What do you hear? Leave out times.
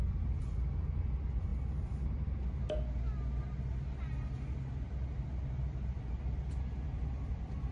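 Road and engine noise inside a moving vehicle: a steady low rumble.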